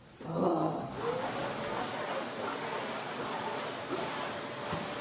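Vacuum cleaner starting up about half a second in and running with a loud, steady hiss, then cutting off suddenly at the end.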